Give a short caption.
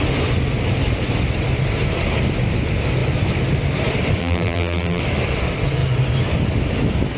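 Steady wind rush on the microphone of a camera mounted on a large off-road RC car, with the car running over loose desert sand underneath.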